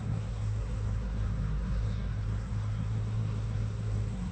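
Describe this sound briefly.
Honeybees buzzing around the hives as a steady low hum.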